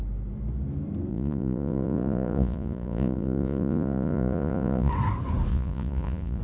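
Volkswagen Golf R's turbocharged four-cylinder engine heard from inside the cabin, its pitch rising and falling as the driver works the throttle through quick steering changes, with a brief tyre squeal. Near the end comes a short, very loud low rumble.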